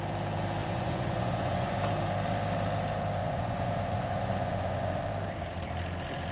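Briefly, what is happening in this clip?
Yanmar mini excavator's diesel engine running steadily under hydraulic load while its post-driver attachment works on a steel solar-mount post.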